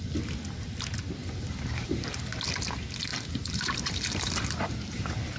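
Fish splashing and slapping in shallow muddy water as it slides down a mud channel into a hole: a cluster of quick wet splashes and crackles in the middle, with water trickling around them.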